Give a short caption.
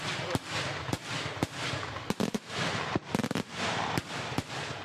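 Daytime fireworks display.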